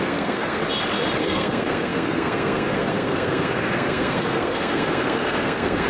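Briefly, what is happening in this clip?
A moving city bus heard from inside: its engine running under steady road and wind noise.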